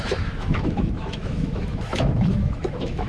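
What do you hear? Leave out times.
Wind buffeting the microphone over water slapping against a small boat's hull, with scattered light knocks and splashes.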